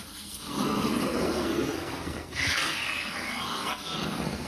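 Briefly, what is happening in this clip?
Hot-water carpet extraction: the vacuum of a carpet cleaning machine pulls air and water through the stair tool and its hose, a continuous rushing with a wavering pitch.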